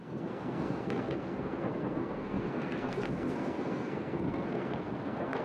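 A dense barrage of many fireworks and firecrackers going off at once: a continuous rumbling din with sharper bangs cracking through it. It starts abruptly and stays loud.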